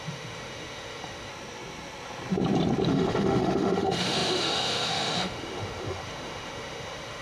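Scuba diver breathing through a regulator underwater: a burst of exhaled bubbles starts about two and a half seconds in and runs for under two seconds, then a higher regulator hiss lasts about a second and cuts off sharply.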